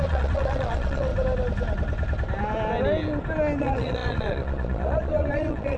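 A fishing boat's engine idling in a steady low rumble, with men's voices talking loudly over it.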